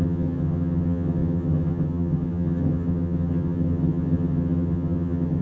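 Cabin noise of an Airbus A320 during its climb after take-off: its two CFM56-5 turbofan engines and the airflow make a loud, steady noise with a steady low hum.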